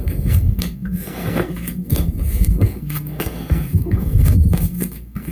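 Baseball cards in plastic penny sleeves being picked up off a tabletop and gathered into a stack by hand: irregular soft clicks, slides and taps of plastic on plastic, with a louder thump about four and a half seconds in.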